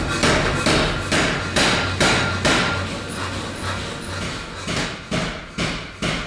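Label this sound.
power hammer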